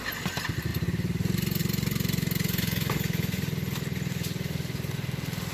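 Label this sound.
motorcycle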